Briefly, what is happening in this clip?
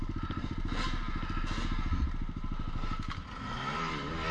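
Avantis 250 enduro motorcycle's single-cylinder engine idling with a fast, even firing beat.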